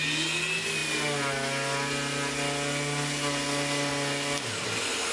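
An electric random orbital sander switches on and sands a board. About a second later the Festool CT 26 E dust extractor starts up by itself on its tool-triggered auto mode, climbing to a steady whine at turned-down suction. Near the end the sander winds down and stops while the extractor keeps running to clear the dust from the hose.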